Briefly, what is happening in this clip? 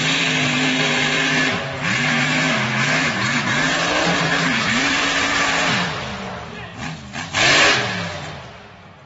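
Mega mud truck engine revving hard and easing off again and again as the truck races a dirt course, its pitch climbing and falling with each throttle stab.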